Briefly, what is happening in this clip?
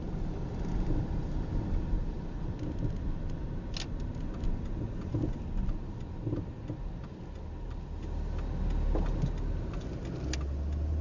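Car road noise heard from inside the cabin while driving.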